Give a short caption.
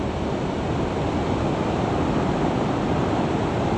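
Steady wind rush buffeting a Garmin VIRB action camera's microphone at about 55 mph, a loud, even roar with no clear engine note.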